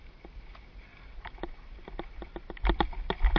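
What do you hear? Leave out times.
Handlebar-mounted camera on a mountain bike riding a rocky dirt trail. The bike rattles, with frequent sharp knocks as the tyres hit rocks and ruts over a low rumble.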